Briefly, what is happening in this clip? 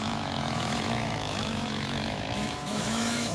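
Several small youth motocross dirt bike engines running at once on the track, their pitch rising and falling as the riders open and close the throttle, overlapping one another.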